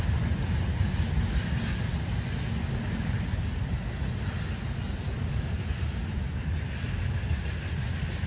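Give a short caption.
Double-stack intermodal freight train rolling past.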